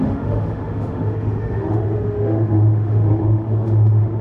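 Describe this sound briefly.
Tram running on its rails, heard from on board: a steady rumble of wheels on track with a motor whine whose pitch slides as the tram changes speed.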